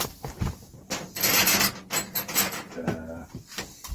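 Rustling and light clatter of camping gear being handled and rummaged through on the floor, loudest for about a second and a half in the middle.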